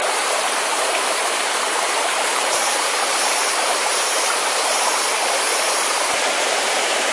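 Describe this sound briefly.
Small waterfall pouring over rock into a shallow forest stream, a steady rushing splash.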